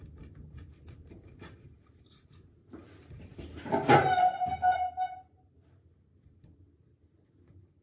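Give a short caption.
A cloth rubbing and dabbing over the painted surface of a sculpture, wiping back fresh dark paint for an aged finish: a soft rustle with light ticks.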